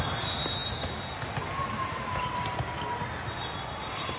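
Volleyball gym during play: a steady murmur of crowd and players with scattered light knocks of ball and court. A short high squeak comes near the start and a fainter sliding one around two seconds in.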